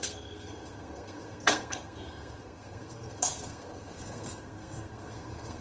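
A few sharp clinks of small kitchen dishes being handled, a glass bowl among them, over a steady low hum. The sharpest clink comes a little under one and a half seconds in.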